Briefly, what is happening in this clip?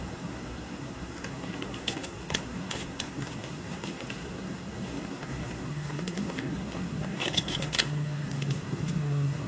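Tip of small metal scissors scraping and prying eyeshadow out of its plastic compact, with scattered sharp clicks and taps of metal on plastic.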